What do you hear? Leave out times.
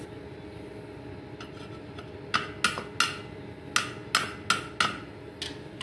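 Sharp metallic taps on a freshly welded steel plate, in quick runs of several taps with short gaps between runs. A faint steady hum from the switched-on inverter stick welder runs underneath.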